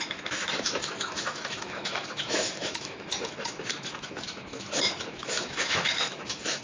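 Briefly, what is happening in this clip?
People eating noodles: slurping and chewing, with wooden chopsticks tapping and clinking against porcelain bowls in many short scattered clicks, and one louder knock late on.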